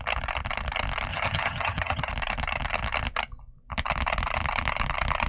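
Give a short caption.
Fast, continuous typing on a Boyi 66 Pro HE keyboard with linear Hall-effect switches and F/S ST keycaps.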